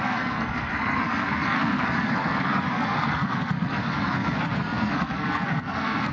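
Container freight train hauled by a JR Freight EF210 DC electric locomotive passing at speed: a steady rumble of the container wagons' wheels on the rails, with a couple of faint knocks.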